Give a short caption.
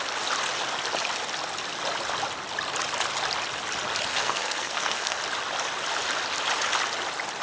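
Small waves lapping at a lake's shoreline, a steady soft wash of water.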